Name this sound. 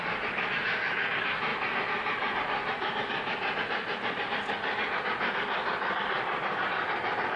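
train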